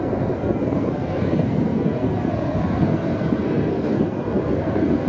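Boeing 737's twin turbofan engines at takeoff thrust during the takeoff roll on a wet runway: a loud, steady rushing noise.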